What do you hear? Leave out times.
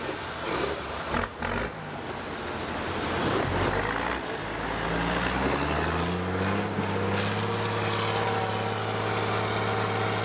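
Truck-trial competition truck's engine working hard as it climbs out of a muddy gully.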